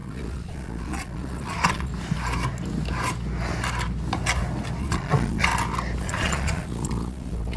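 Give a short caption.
Fine-wire slicker brush being stroked through a cat's fur.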